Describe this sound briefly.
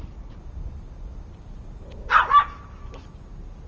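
A dog barking in short, sharp single barks.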